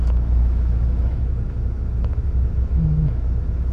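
Steady low engine rumble heard inside the cab of a manual-transmission truck creeping forward in slow traffic.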